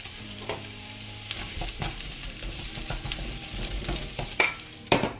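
Diced onions freshly added to hot oil, sizzling in a frying pan to caramelise, while a spatula stirs them with scraping and tapping against the pan. Near the end come two sharp knocks, and the sizzle quietens.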